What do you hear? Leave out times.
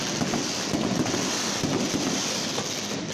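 Dense fireworks barrage at close range: many shells bursting and crackling at once, running together into a loud, continuous din with no single bang standing out.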